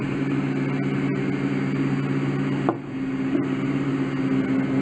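Steady electric machine hum made of several held low tones, dipping briefly about three seconds in, with a faint tick or two.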